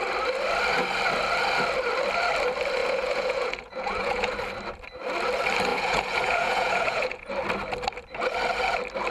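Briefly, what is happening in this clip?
Axial SCX10 II RC crawler's electric motor and geared drivetrain whining as the truck drives through snow, heard from a camera mounted on the truck.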